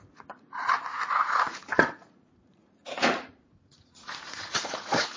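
Plastic stretch wrap being cut with scissors and torn and crinkled off a rowing machine's metal support leg, in three rustling, tearing bursts, with a sharp click about two seconds in.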